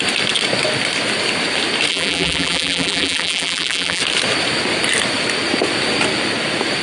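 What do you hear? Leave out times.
Wood fire crackling and popping under a wok of stir-fry and a mess tin of noodles boiling, over a steady hiss.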